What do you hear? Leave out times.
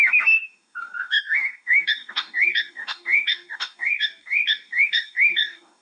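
Cockatiel singing: a warbling whistled phrase, a short pause, the same phrase again.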